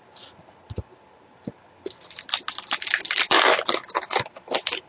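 A trading-card pack's wrapper being torn open and crinkled by hand: a few faint taps, then from about two seconds in a dense crackling rustle that peaks in the middle and stops shortly before the end.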